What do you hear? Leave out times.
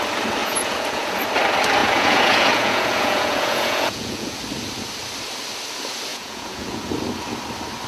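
Road vehicle noise.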